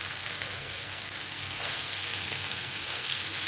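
Tomato-onion masala sizzling gently in a non-stick frying pan on low heat as raw sea bass pieces are laid into it, a steady hiss.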